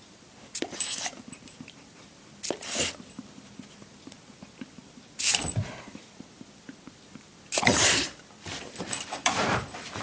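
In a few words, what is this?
dog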